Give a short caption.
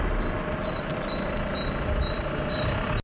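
Outdoor street ambience.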